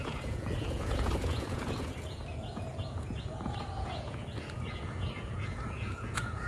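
Birds calling: a run of short, evenly repeated chirps about three a second, with a couple of lower gliding notes. A few sharp clicks near the end are the loudest sounds.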